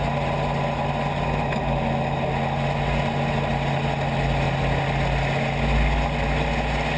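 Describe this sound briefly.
IMCA Hobby Stock race car's V8 engine heard from inside the open cockpit, a loud low rumble with road and chassis noise.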